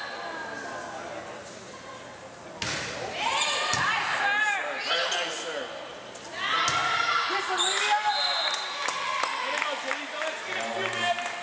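A volleyball striking hands and the gym floor, several sharp knocks that echo in the hall, among the voices and calls of people in the gym.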